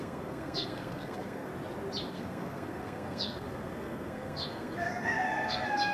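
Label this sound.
rooster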